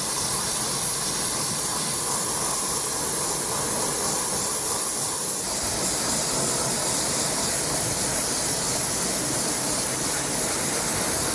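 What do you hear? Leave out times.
Dry ice blasting gun spraying a steady hiss of compressed air and dry ice pellets at close range onto a car's front suspension strut and wheel well, blasting off road grime.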